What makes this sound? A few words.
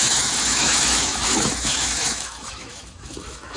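plastic packaging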